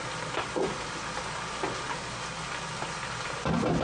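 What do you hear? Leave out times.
Chopped onions and whole garlic cloves sizzling steadily in hot oil in a pot, with a few small pops.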